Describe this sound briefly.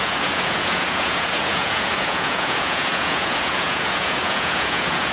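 Heavy rain in a steady downpour: a dense, even hiss that does not let up.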